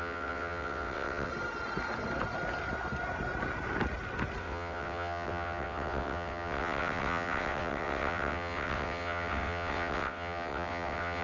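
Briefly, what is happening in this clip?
Electric fat bike riding on a gravel road: a steady whine from the bike's drive that climbs slowly in pitch as it gathers speed, over the rumble and crunch of the fat tyres on gravel and wind buffeting the microphone.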